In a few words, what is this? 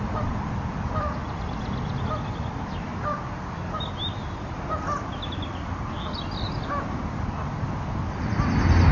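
frying pan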